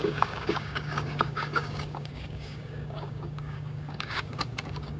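Handling noise from a cardboard gift box: fingers scraping and tapping inside it and pulling out its foam insert, a scatter of small clicks and rustles over a faint steady low hum.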